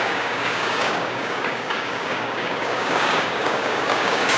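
Ice hockey play in a rink: skates scraping and carving on the ice, with scattered clacks of sticks and puck and a sharper crack near the end.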